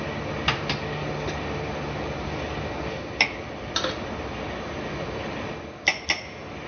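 A metal spoon clinking against stone dizi pots as a filling is spooned in: six short clinks in three close pairs, over a steady low kitchen hum.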